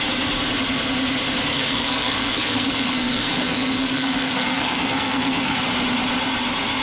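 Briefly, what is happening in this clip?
Cordless drill motor running continuously under load, its whine stepping up and down in pitch a few times as the trigger is eased and squeezed.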